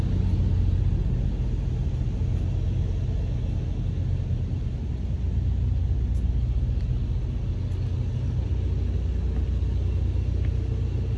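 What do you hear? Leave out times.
Semi-truck diesel engine running with a steady low rumble.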